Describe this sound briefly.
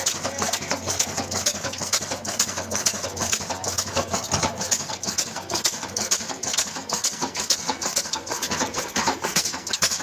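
Old stationary diesel engine built by Modern Industries, Daska, running steadily, each firing stroke a regular, evenly paced knock with metallic clatter.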